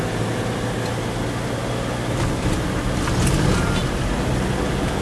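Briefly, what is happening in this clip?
Steady engine and road noise of a car driving in city traffic, heard from inside the cabin.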